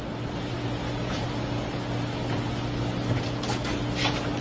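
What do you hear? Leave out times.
Steady low hum of a ship's ventilation and machinery, with footsteps and a few sharp knocks as a person walks up and handles things.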